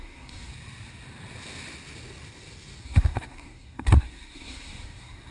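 Wakeboard skimming across the water on a cable tow: a steady rush of water. Partway through come two sharp knocks, a little under a second apart, which are the loudest sounds.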